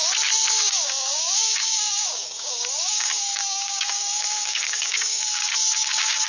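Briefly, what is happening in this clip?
Small tractor engine working a rotary tiller.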